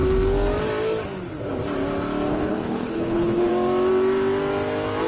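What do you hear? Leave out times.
Car engine accelerating hard.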